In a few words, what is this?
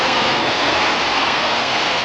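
welder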